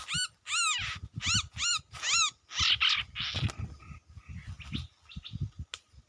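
A bird calling over and over: about eight quick, ringing rise-and-fall notes in the first two and a half seconds, then two harsher rasping calls and fainter scattered notes. Low thuds and rustling from handling run underneath.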